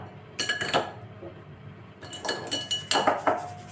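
Stainless steel mesh sieve tapped and shaken against the rim of a glass bowl to sift lumpy powdered sugar, clinking and rattling in two bursts: one about half a second in and a longer one from about two to three and a half seconds.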